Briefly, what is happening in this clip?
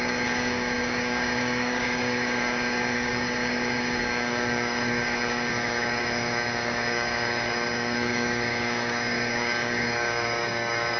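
Electric RC plane's motor and propeller running at a steady throttle, a constant whine heard close up from a camera mounted on the plane, over a steady rush of air.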